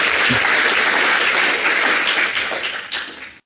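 Audience applauding, the clapping slowly dying away and then cut off abruptly near the end.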